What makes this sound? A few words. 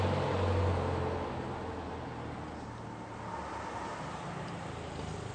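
vehicle engine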